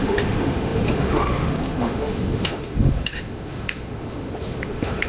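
Metal cutlery clinking and scraping against a plate while a burger steak patty is cut into pieces, in scattered sharp clinks, with a dull knock about two and a half seconds in.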